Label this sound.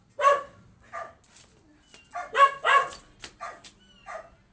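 dog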